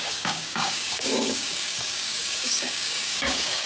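Minced meat and tomato sauce sizzling in a frying pan, stirred with a wooden utensil: a steady frying hiss with scattered scrapes and knocks against the pan, a louder knock about three and a half seconds in.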